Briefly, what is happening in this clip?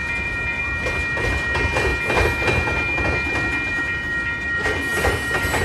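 Freight train of tank cars rolling past at a grade crossing, a steady rumble with the wheels clicking over rail joints in irregular clusters. A few steady high tones run underneath throughout, in keeping with the crossing's warning bell.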